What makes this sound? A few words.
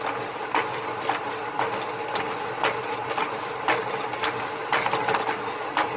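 milling machine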